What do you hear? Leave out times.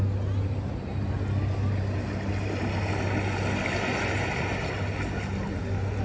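A steady low hum runs throughout, with faint background chatter from people.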